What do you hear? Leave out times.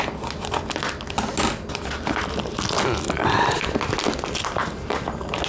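Clear plastic bag around a raw pork shoulder being cut open and pulled off by gloved hands, crinkling and crackling irregularly in dense bursts.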